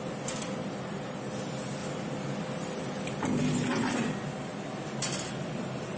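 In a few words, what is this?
taping machine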